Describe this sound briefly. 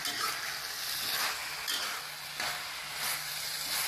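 Minced pork, long eggplant and sweet basil sizzling in a metal wok while a metal spatula stirs, scraping against the pan in irregular strokes over a steady frying hiss.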